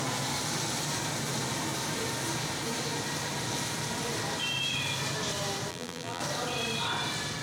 Mittelalterliche Gasse mit Fachwerkhäusern, Fußgängerzone.
ein Chor übt, Fußgänger...
a choir is practicing, pedestrians...
(Tascam DR-100MX3, EM172 (XLR) binaural)
Baden-Württemberg, Deutschland, 16 October 2019